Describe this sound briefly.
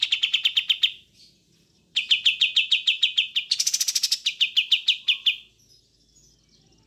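Kapas tembak bulbul singing.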